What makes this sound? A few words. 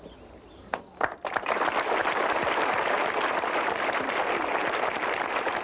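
crowd applause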